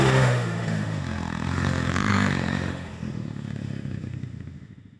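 Off-road enduro motorcycle engine revving, loud at first, rising again about two seconds in, then fading away.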